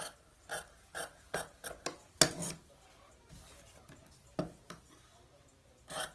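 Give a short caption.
Scissors cutting through paper canvas: a series of short, crisp snips at uneven intervals.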